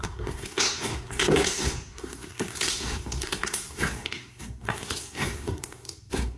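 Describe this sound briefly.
Glossy slime being stretched, folded and pressed by hand, giving dense wet crackles and pops. It comes in three long bouts with short pauses between.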